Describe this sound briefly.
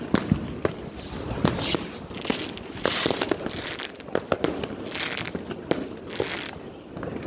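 New Year's Eve fireworks going off all around.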